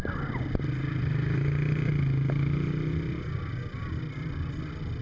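A motor vehicle's engine running, growing louder about one and a half seconds in and easing off after about three seconds, with a few sharp knocks near the start.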